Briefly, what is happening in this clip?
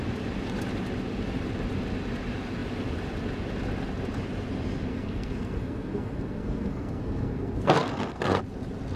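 Steady road and engine noise inside a car cabin as the car drives over a snow-covered road.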